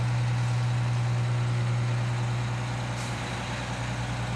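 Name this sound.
bus engine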